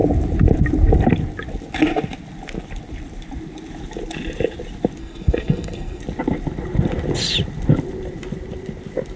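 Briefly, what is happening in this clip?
Underwater sound heard through a GoPro action camera's waterproof housing: a muffled low rumble of moving water with scattered knocks and clicks.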